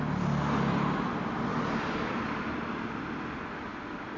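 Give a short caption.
Street traffic: a road vehicle passes.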